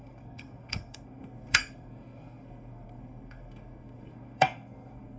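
A pocket lighter being worked to light up a smoke: a few small clicks and two sharp snaps, about one and a half seconds in and near the end, over a steady low hum.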